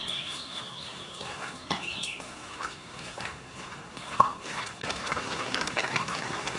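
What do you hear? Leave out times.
A metal ladle stirring vegetables in a large metal cooking pot.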